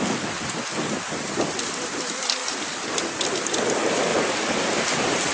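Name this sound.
wind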